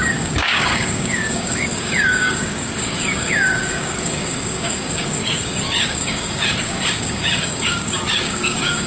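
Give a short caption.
Outdoor ambience of birds chirping repeatedly in short bursts over a steady high-pitched insect whine.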